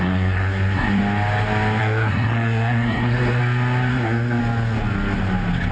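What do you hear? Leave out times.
A 1300 cc stock car's engine racing, heard from inside the cockpit. Its pitch climbs slowly.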